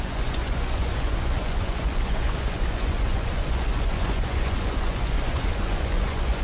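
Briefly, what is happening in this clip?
Mountain river rushing in whitewater rapids over boulders below a waterfall: a steady, unbroken rush of water with a deep low rumble underneath.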